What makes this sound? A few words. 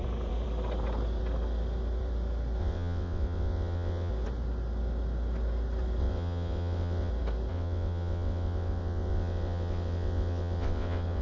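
engine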